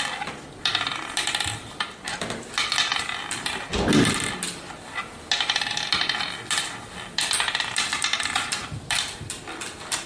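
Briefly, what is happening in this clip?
Oware seeds clicking and rattling into the hollow pits of a wooden oware board as they are sown one by one and scooped up in handfuls, in quick irregular runs of clicks.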